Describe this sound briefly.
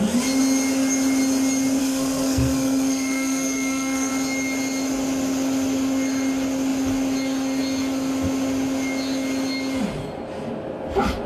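Brother SPEEDIO U500Xd1 machining centre spindle running a 100 mm face mill at 16,000 rpm.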